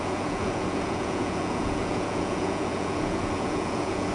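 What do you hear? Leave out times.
Steady cabin noise of a Boeing 747-400 taxiing, heard inside the cabin: a constant hiss with a low hum from the engines at taxi power and the air conditioning, unchanging throughout.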